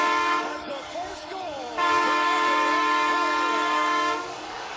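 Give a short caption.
Ottawa Senators' arena goal horn.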